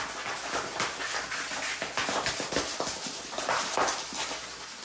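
Rustling and crinkling of the plastic and paper wrapping on a rolled diamond-painting canvas as it is handled and unrolled, in irregular crackles, the loudest about four seconds in.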